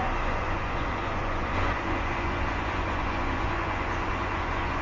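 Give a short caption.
Diesel engine of a KTR700 railcar idling steadily while the car stands at the platform.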